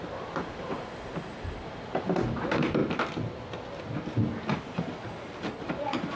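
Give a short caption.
Plastic mud flap being handled and fitted to a car's wheel arch: scattered light clicks and knocks.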